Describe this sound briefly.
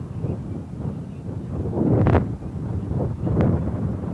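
Wind buffeting an outdoor microphone: a low, uneven rumble that swells and fades in gusts.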